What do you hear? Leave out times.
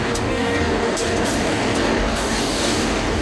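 Loaded stone hopper cars of a freight train rolling across a steel trestle: a loud, steady rumble and rattle of wheels on the rails and the bridge, with brief high wheel squeals now and then.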